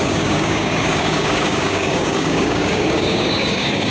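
Mahindra 595 Turbo tractor's diesel engine running steadily, a continuous low drone. A faint high whine joins near the end.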